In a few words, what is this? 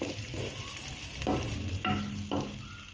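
frying onions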